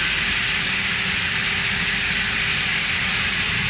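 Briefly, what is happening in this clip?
6FT-PB8A bean peeling and splitting machine running steadily at a constant level, a loud even mechanical noise with a steady hum, while it splits and hulls peas.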